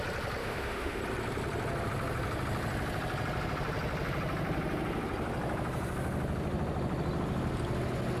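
A column of old tractors driving slowly past, their engines running together in a steady, rapid firing beat.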